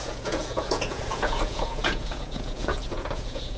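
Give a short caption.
Scattered light clicks and taps of hands working a connector loose inside the opened Macintosh Plus's metal chassis, over a faint steady low hum.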